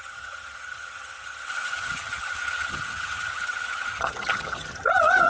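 Water spilling over a stone dam wall and splashing onto the rock below: a steady rushing that starts about one and a half seconds in. Near the end a loud warbling tone starts, wavering up and down a few times a second.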